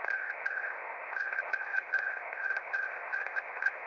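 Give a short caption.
Amateur radio receiver static, a loud, steady hiss cut to a narrow voice-like bandwidth, with a few brief dropouts.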